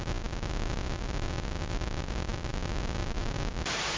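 Low, unsteady rumbling noise that cuts off abruptly near the end and gives way to a steady hiss.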